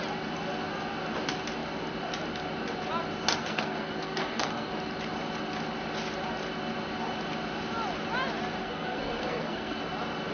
Soundscapes > Urban
Chair lift at base of Mount Sima
The lift station at the base of the Mount Sima Ski hill in Whitehorse, Yukon. Contains voices, swishing of skis on snow, the high-speed quad at variable speeds. Recorded on a Zoom H2n in 150-degree stereo mode.
field-recording, high-speed-quad, motor, whitehorse, yukon